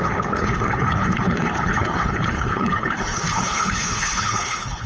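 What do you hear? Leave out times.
Muffled underwater sound from a diver's camera: low gurgling and rumbling of water with a steady hum.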